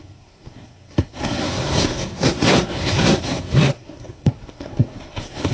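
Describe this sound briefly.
A knife slicing through packing tape along the seam of a cardboard box: a couple of sharp clicks.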